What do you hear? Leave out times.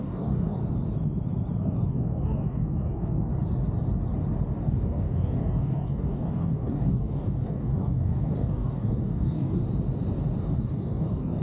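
Steady rumble of wind and road noise picked up by a camera mounted on an off-road vehicle as it drives along.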